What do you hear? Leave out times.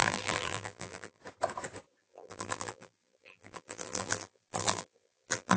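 Laptop keyboard typing, faint: irregular bursts of quick key clicks with short pauses between them.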